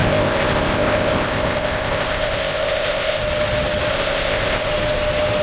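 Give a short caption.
Underwater recording of ship traffic: a loud, steady wash of noise with one constant hum running through it, pretty noisy.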